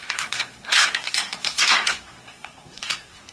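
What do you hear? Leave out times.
Clear plastic cover film on a diamond painting canvas crackling and crinkling as fingers lift and press it, in a run of short crackles.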